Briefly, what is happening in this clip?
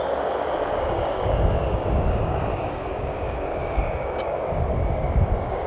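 Jet aircraft engine noise across an airport apron.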